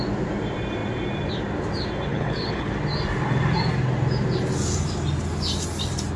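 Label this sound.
chick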